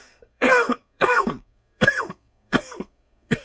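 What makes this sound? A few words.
cough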